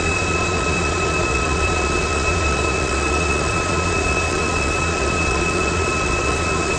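Handheld magnetic induction bolt heater running, a steady fan-like noise with a faint, steady high-pitched whine, as its coil heats a rusted nut to a red glow.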